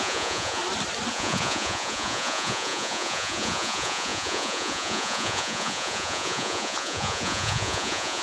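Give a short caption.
Steady rush of flowing water, an even wash of noise that holds without a break.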